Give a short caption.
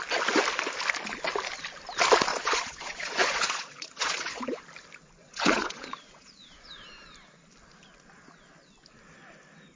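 Water splashing and sloshing in weedy shallows as a hooked traíra (trahira) thrashes and is landed by hand at the bank.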